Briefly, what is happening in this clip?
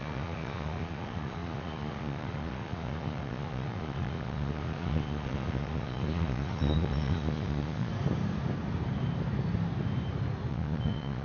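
Steady road and traffic noise of a car driving through city streets, a constant low rumble with no sudden events.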